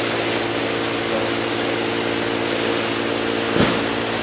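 Agarwood processing machinery in a factory running with a steady hum and whir over a hiss, with a single knock about three and a half seconds in.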